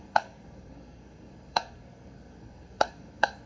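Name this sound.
touchscreen click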